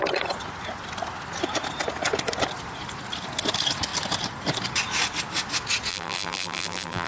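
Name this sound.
chisel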